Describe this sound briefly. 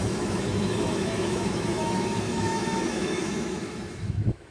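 BR Standard Class 4 tank steam locomotive at close range.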